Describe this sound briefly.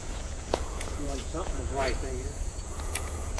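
Steady high-pitched insect drone, with scattered clicks and rustles of footsteps and brush.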